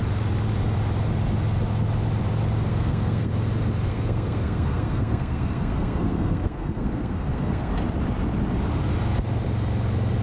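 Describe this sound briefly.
Harley-Davidson V-twin motorcycle engine running at riding speed, with wind rushing over the microphone.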